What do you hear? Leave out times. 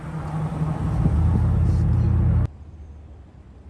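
Motor vehicle running: a loud, steady low hum with noise over it and a few knocks.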